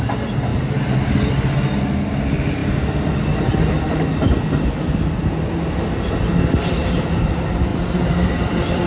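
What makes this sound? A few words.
train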